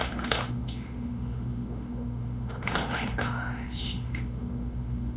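A few short, faint crinkles of a clear plastic clamshell wax-melt pack being handled, around half a second in and again about three seconds in, over a steady low hum.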